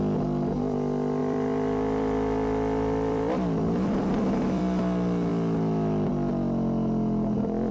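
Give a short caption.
2006 Honda VFR800 Interceptor's V4 engine through a Two Brothers Racing exhaust, revs falling and rising in long swings through the bends, broken by a few quick gear changes.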